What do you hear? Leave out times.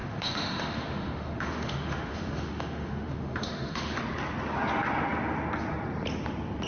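Table tennis rallies: the ball clicking off rubber bats and bouncing on the table in quick, irregular series of sharp pings, with the hall's reverberation.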